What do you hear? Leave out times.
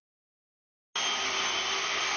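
Handheld electric mixer running steadily, beating fritter batter in a plastic bowl, a motor whine with a slightly wavering pitch.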